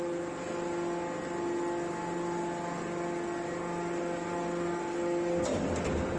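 Hydraulic scrap metal baler's power unit running with a steady pitched hum. About five and a half seconds in, a sudden clunk, then a low rumble under the hum as the machine moves.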